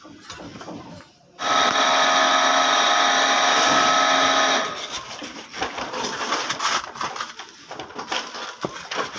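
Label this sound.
trowel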